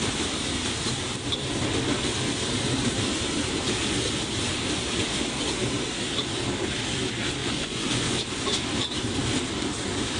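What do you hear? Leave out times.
Leafy vegetables sizzling in a wok over high heat as a metal spatula stirs and tosses them, a steady frying hiss with a few short clinks of the spatula on the wok.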